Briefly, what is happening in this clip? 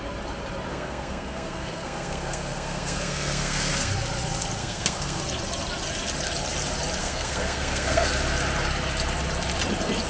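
Eggs and vegetables sizzling in a hot wok over a gas burner.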